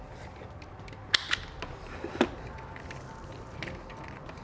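Hand wire cutters snipping insulated electrical wire: a few sharp clicks, two close together about one and a half seconds in and another about a second later.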